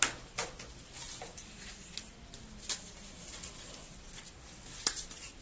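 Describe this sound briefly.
Paper and card being handled on a craft table.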